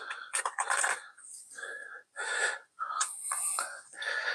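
A USB cable plug being pushed into a power bank's port, with sharp plastic clicks about half a second to a second in, then short handling sounds as the cable is laid out.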